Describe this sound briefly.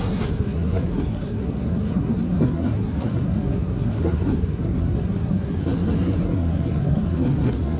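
Diesel train running along the line, heard from inside the driver's cab: a steady low rumble of engine and wheels, with scattered clicks from the wheels over the track.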